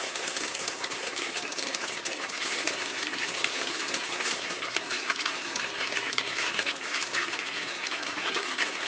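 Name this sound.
sizzling pan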